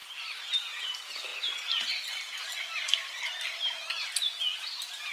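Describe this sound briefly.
Outdoor birdsong: many small birds chirping in quick, short, pitch-sliding calls without a break. Scattered sharp clicks are heard over it.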